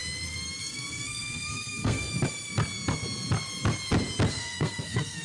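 Homemade turbojet engine in a jet-powered Mini drag car: a high turbine whine rises for about two seconds, then sinks slowly, while flames shoot from the jet pipe. From about one and a half seconds in, some ten loud bangs come in quick succession, about three a second, as the engine fails.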